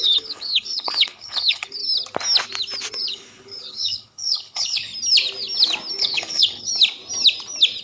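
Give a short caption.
Young domestic chicks peeping continuously.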